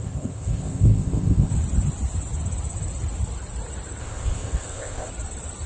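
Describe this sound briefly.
Grasshoppers chirring in a steady, high-pitched evening chorus, over a low, uneven rumble of wind on the microphone.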